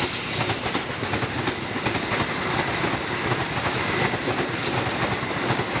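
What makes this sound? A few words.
freight train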